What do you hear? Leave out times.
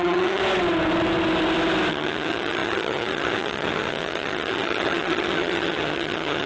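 Brushless motors and propellers of a 250-size FPV racing quadcopter, heard from its onboard camera: a loud buzzing whine whose pitch rises and falls with the throttle.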